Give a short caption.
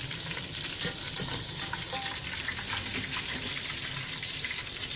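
Chicken koftas frying in hot oil in a metal pot: a steady sizzle with small crackles, and now and then a spoon knocking against the pot as they are lifted out.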